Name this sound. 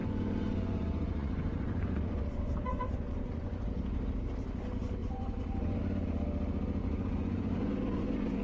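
motorcycle engine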